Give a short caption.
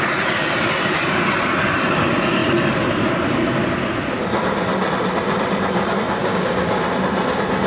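Narrow-gauge steam locomotive working a train of freight wagons: a steady mix of exhaust and rolling noise with some hiss.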